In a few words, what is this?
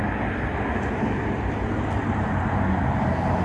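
engine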